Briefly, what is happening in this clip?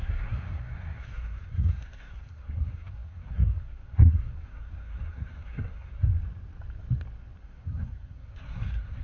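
Strong wind buffeting the microphone over choppy water, a steady rushing noise.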